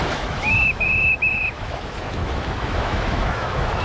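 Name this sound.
wind and waves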